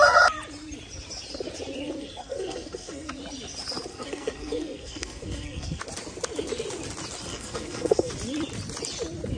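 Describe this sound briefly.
Several domestic pigeons cooing over and over in low, wavering calls.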